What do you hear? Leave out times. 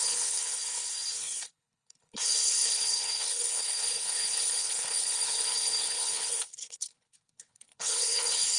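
High-speed rotary tool with a brass wire wheel whining steadily as it brushes rust off a steel vernier caliper.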